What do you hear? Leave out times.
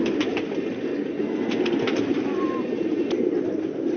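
Many domestic gola pigeons cooing together, a steady low burbling chorus.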